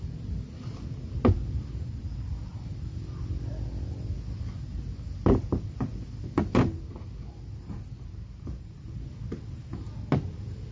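A smartphone and a power bank being handled and set down on a hard table: about half a dozen knocks and taps, the two loudest close together about halfway through, over a steady low hum and a faint high tone.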